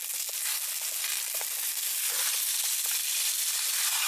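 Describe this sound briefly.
A salmon fillet sizzling steadily in a hot frying pan, with scattered pops and sharp clicks as the spatula works the fish in the pan.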